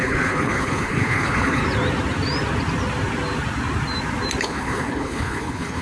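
A handheld dog-training box clicker giving one sharp double click, press and release, about four seconds in: the marker telling the dog it is in the right position beside the handler. Under it runs a steady outdoor background rumble.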